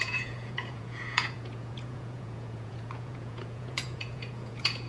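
A few faint, scattered clicks of a metal spoon against a bowl and quiet eating sounds, over a steady low hum.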